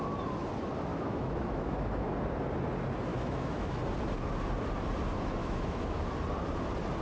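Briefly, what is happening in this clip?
Heavy storm surf breaking on the shore, a steady dense wash of noise, with wind blowing across the microphone.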